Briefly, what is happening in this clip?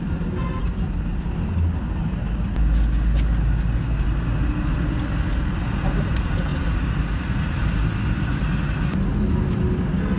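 Steady low rumble, like a running motor or passing traffic, with a few faint clicks from handling the work.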